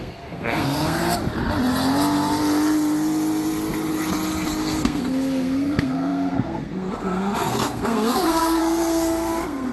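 Drift cars sliding past with engines held at high, steady revs and tires squealing. The revs climb about a second in, waver past the middle, and climb and hold again before dropping near the end.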